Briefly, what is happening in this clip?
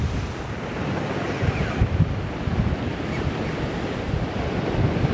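Surf breaking and washing up a pebble beach, a steady rush of water.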